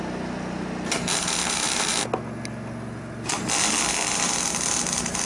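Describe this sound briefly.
MIG (wire-feed) welder arcing in three bursts.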